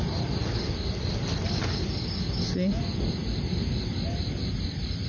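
Crickets chirping in a steady, evenly pulsed trill.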